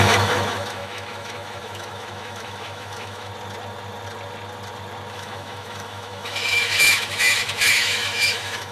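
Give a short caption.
Burgess BBS-20 bandsaw switched on with a sudden start and running with a steady hum.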